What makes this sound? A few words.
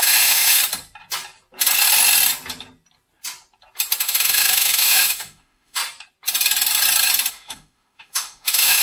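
chain hoist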